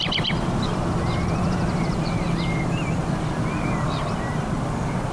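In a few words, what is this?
songbird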